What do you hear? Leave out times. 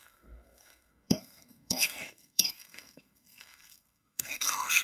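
Potato masher worked through soft boiled potatoes in a pot: about seven irregular squishing strokes, some with a clink of metal against the pot.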